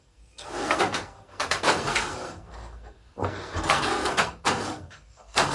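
Wooden bed frame being dragged and shoved across the floor in several short scraping pushes, about six in all.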